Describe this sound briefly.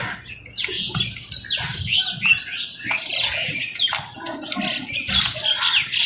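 A flock of house crows calling in bouts while feeding, a busy mix of harsh calls and chirps, with many sharp clicks throughout.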